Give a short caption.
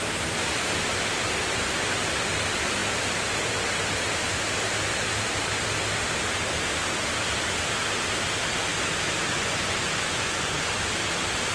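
Steady hiss of rain falling over a town, even and unbroken, with a low rumble of road traffic underneath.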